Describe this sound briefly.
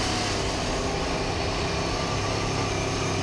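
Super Late Model dirt racing car's V8 engine at racing speed, heard from inside the cockpit. The engine is loud throughout.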